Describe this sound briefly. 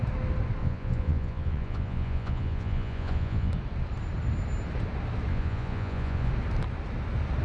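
Steady rumble of city street traffic mixed with wind, the wind buffeting the microphone.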